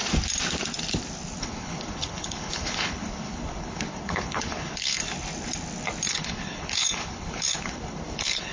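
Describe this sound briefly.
Hand ratchet wrench clicking in short, separate bursts while a new grease (zerk) fitting is threaded into the bucket-pin boss of a mini excavator.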